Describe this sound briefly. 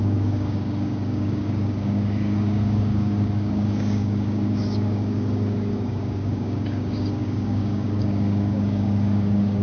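Steady low hum of a running machine, holding several fixed low pitches without change, with a few faint light clicks over it.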